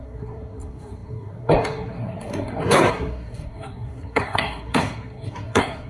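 Kitchen handling sounds: a series of sharp knocks and clatters as containers and a plastic plate are picked up and set down on the counter and glass cooktop. The loudest comes about two and a half seconds in, with a quicker run of knocks in the second half.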